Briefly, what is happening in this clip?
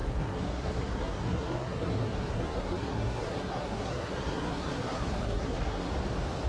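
Rough sea surf breaking and washing ashore in a steady rush, with gusty wind buffeting the microphone.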